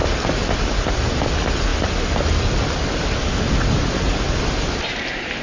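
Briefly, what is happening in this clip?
Steady rain falling on a wet street, with single heavier drops ticking through it.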